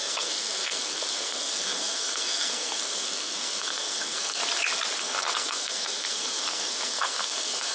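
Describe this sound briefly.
Kitten suckling at a feeding bottle.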